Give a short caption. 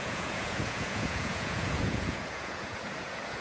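River water rushing steadily over a low check dam and down foamy rapids.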